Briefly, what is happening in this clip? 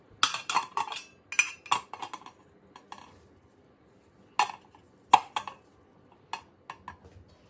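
Aluminium cooking pot and lid knocking and clinking: a few separate knocks.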